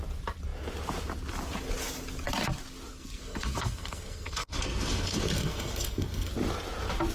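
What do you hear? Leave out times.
Irregular footsteps and scuffs on loose, rocky ground while climbing down a steep canyon slope.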